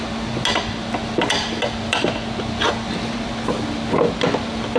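Steel tire spoon clicking and knocking against a metal scooter wheel rim while the last tire bead is pried on by hand: a string of irregular sharp clicks, closer together and louder about four seconds in.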